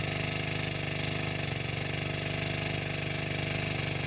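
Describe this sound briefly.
Small engine-driven water pump running steadily, with water gushing from its discharge hose.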